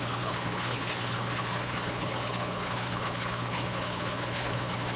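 Aquarium wet/dry filtration system running: a steady low pump hum under continuous rushing, splashing water.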